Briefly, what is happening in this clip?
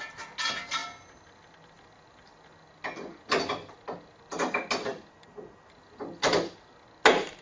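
Metal hang bars being hooked onto a wood-panelled display rack: a string of irregular sharp knocks and clacks, some with a short metallic ring, with a few pauses between.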